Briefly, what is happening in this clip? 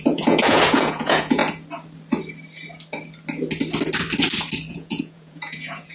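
A spoon stirring biscuit batter in a glass mixing bowl: irregular clinks and scraping, with a couple of sharper knocks against the glass.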